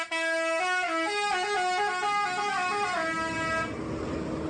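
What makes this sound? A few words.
bus horn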